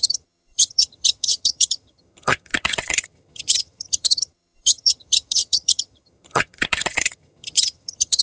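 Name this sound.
squirrel chewing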